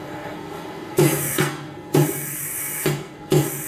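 MIG welder torch triggered three times with the gas bottle open. Each pull starts with a sharp click, and the argon-CO2 shielding gas hisses from the nozzle along with the wire feed motor for about a second.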